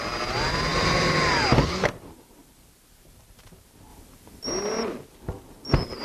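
Cordless drill-driver driving screws into a cabinet case. The motor whines up in pitch and runs for about two seconds, then comes back in two shorter bursts about four and a half and five and a half seconds in.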